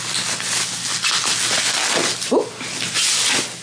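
Plastic packaging and bubble wrap crinkling and rustling as a parcel is torn open by hand, in irregular crackly bursts. A brief sliding voice-like sound comes a little past the middle.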